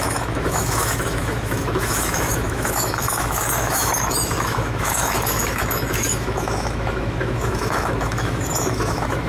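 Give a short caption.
Cut pieces of interlocked metal cable armour clinking and rattling.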